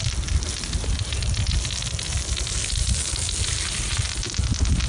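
Water jetting from a hose and spattering onto a freshly poured concrete roof slab, a steady hiss with fine crackling patter, as the slab is wetted to cure it. A low rumble runs underneath.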